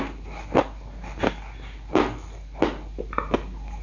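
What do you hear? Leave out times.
Close-miked crunching and chewing as a person bites and chews hard white pieces.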